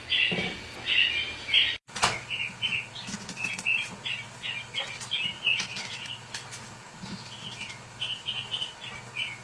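Small birds chirping in short, high, repeated notes several times a second, over a steady low hum. A few sharp snaps near the start come from green beans being broken by hand.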